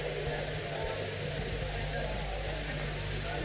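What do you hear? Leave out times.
Crowd voices murmuring and calling out in a live audience between phrases of a Quran recitation. Under them are a steady electrical hum and the hiss of an old recording.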